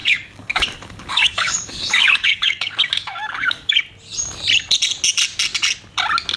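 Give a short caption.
Budgerigars chattering.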